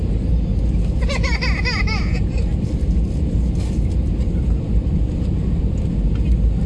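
Steady low rumble of an airliner's engines and airflow heard inside the passenger cabin on approach. A short high-pitched voice is heard about one and a half seconds in.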